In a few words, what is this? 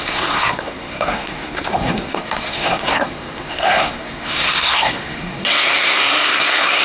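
hand mixer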